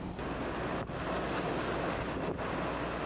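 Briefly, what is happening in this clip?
Typhoon gale buffeting the microphone in a heavy, steady rumble, over waves breaking against the harbour quay and wind-driven rain.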